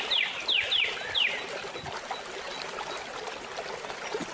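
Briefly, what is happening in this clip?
A bird calling again and again in quick runs of high repeated notes, about six bouts, over a steady outdoor hiss.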